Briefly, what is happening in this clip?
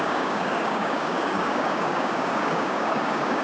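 Shallow mountain stream running over a cobble and gravel bed: a steady rushing of water through the riffles.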